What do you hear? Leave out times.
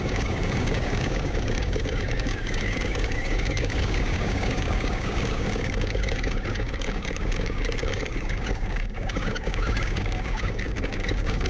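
Traxxas Stampede RC monster truck driving fast over gravel, heard from a camera mounted on the truck: tyres crunching through the stones with the motor running, loud and steady.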